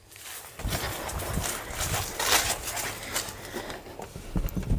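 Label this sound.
handling noise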